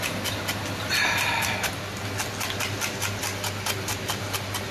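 Chef's knife rapidly slicing spring onion greens on a wooden chopping board: an even run of knocks, several a second, with a short rustling rush about a second in. A low steady hum runs underneath.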